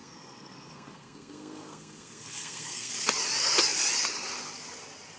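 Quanum Vandal 4WD electric 1/10 RC buggy with a 13.5T brushless motor driving off and passing close by on asphalt: a motor whirr and tyre hiss that swell to a peak about three to four seconds in, then fade away. Two sharp clicks come about half a second apart at the loudest point.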